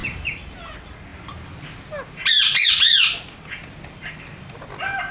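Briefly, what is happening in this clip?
Alexandrine parakeets calling in repeated loud bursts of harsh squawks and chatter, some with gliding tones, with short quiet gaps between.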